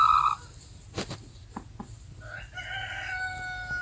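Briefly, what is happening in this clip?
Chicken calls.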